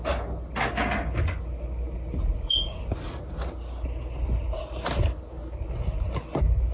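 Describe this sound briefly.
Disposable aluminium foil baking pan being handled and moved about: irregular crinkles, taps and knocks.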